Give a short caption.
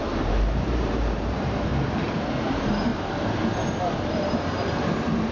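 Busy street traffic: a diesel delivery truck and the Lamborghini Gallardo LP570-4 Superleggera's V10 engine running at low speed.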